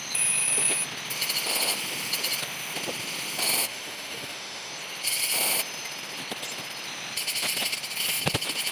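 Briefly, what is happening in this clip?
Forest ambience with frogs calling.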